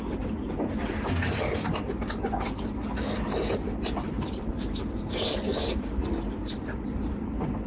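Close eating sounds of a chicken drumstick in gravy: chewing and wet mouth clicks, with soft squishing and rubbing as the sauce-covered chicken is handled and dipped. There is one sharp click about six and a half seconds in.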